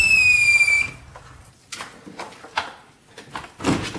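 A high whistle glides slowly down in pitch and cuts off about a second in. Then come a few soft, spaced knocks of footsteps on wooden floorboards.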